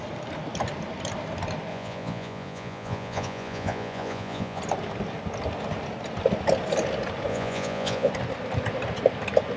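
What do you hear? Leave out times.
Model train, a steam locomotive with coaches, running along the layout's track.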